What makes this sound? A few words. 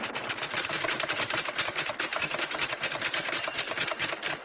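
typewriter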